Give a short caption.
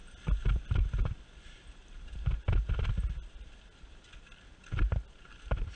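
Mountain bike riding over a leaf-covered forest trail, its tyres rolling with a steady hiss and the bike jolting and rattling over roots.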